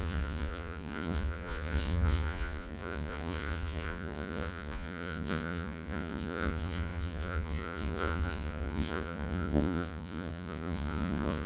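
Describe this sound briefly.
Mountain bike ridden down a rough enduro trail: the continuous clatter and rattle of chain, tyres and frame over rocks and roots.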